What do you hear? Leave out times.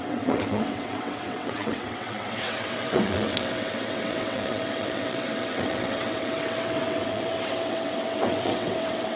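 Running noise of the Sunrise Izumo sleeper train heard inside a compartment: a steady rumble and hiss with a steady hum held through it, and a few sharp knocks at intervals.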